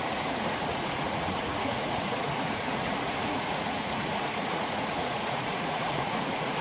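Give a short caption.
Creek water rushing steadily over a small cascade and around rocks.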